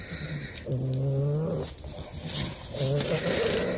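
Horse nickering softly: two low, drawn-out calls, one about a second in and one near the end.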